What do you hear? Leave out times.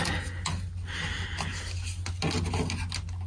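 Scattered light clicks and knocks from someone moving about and handling things, over a steady low hum.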